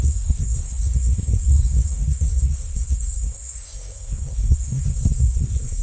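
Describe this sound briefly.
Wind buffeting the microphone: an uneven low rumble that rises and falls in gusts, over a steady faint high hiss.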